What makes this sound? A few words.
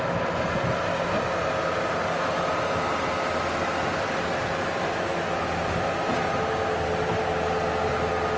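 skid steer engine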